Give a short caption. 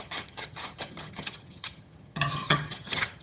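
Scissors snipping through a plastic mailer bag in a run of short, crisp cuts.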